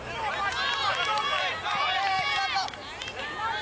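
Spectators on a soccer sideline shouting and calling out, several raised voices overlapping without clear words.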